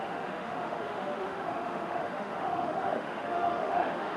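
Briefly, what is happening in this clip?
Large stadium crowd.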